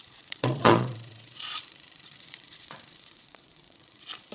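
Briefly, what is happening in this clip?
Handling noise as a 3D-printed plastic extruder body, large printed gear and steel hobbed bolt are taken apart by hand so a metal washer can be removed: scattered light clicks of plastic and metal parts.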